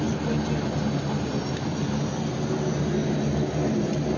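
Seaplane engines running, heard inside the cabin: a loud, steady drone with a low hum.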